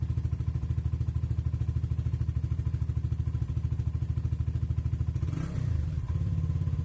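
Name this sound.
motorcycle exhaust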